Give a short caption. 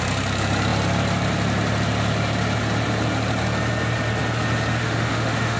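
Mahindra B-275 DI tractor's diesel engine running steadily under load, heard from on board the tractor as it climbs a hill road.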